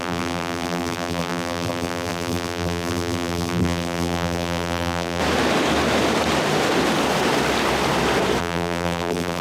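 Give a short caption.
Outboard engines of center-console boats running at speed, a steady drone over the loud hiss of spray and wake.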